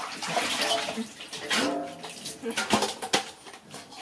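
Water splashing and sloshing in a stainless steel basin as a baby monkey is washed by hand. A brief voice sounds about two seconds in, and there are a couple of sharp knocks about three seconds in.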